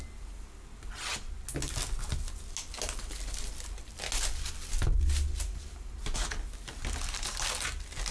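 Plastic wrapping and foil trading-card packs crinkling and tearing as a hobby box is unwrapped and its packs handled, with one dull thump about four and a half seconds in.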